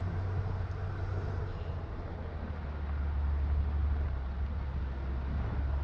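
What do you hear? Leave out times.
Bus engine running with a steady low drone and road noise from the tyres on a dirt road, heard from a window of the moving bus.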